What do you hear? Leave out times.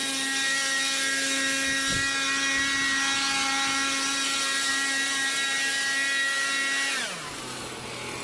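Handheld leaf blower running, blowing dust out of a paint booth.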